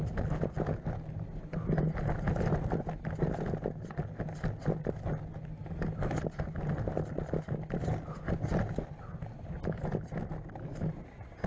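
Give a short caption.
Mountain bike descending a rough dirt trail at speed: a steady low rumble of knobbly tyres over the ground, with constant rapid rattling and knocking as the bike hits roots and stones.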